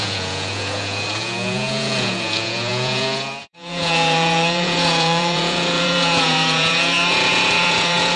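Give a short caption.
Petrol brush cutter engine running as it cuts grass, its revs rising and falling again and again.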